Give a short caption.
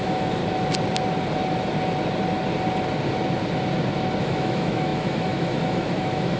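Many motorcycle engines idling together in a queue at a railway level crossing, a steady low rumble, with the crossing's warning signal sounding as one unbroken high tone.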